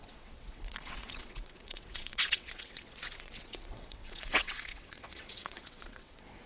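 Close-miked crunchy chewing: crisp food bitten and chewed with many small crackles, a sharp crunch about two seconds in and another about four seconds in.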